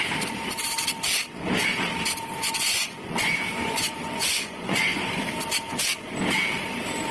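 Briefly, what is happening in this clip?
Forging-shop machinery running with a steady hum.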